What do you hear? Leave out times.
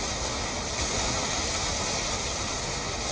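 Debris flow of mud and rocks moving down a channel, a steady, loud noise of tumbling stones and churning slurry.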